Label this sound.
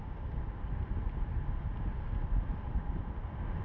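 wind noise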